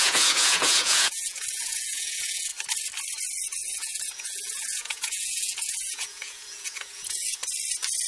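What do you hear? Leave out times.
Sandpaper rubbing on wood in quick back-and-forth strokes.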